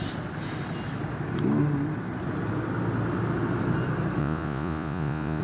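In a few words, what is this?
vehicle engine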